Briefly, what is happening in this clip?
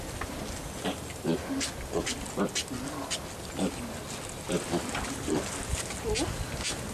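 Farm animals making short, low calls, scattered among many sharp clicks and light rustling throughout.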